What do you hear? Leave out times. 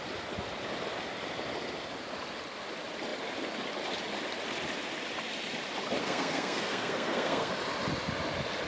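Sea waves lapping and washing over a rocky shore, a steady rushing wash, with wind buffeting the microphone now and then.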